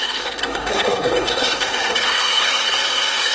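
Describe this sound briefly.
Benchtop band saw running, its blade cutting a small piece of brass sheet.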